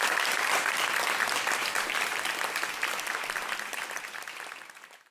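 Audience applauding, fading away over the last few seconds and cutting off sharply about five seconds in.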